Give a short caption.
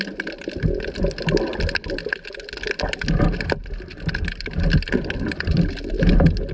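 Muffled underwater sound heard through a camera housing: a steady wash of moving water with low rumbling and gurgling, broken by many small clicks and knocks as the diver and speargun move.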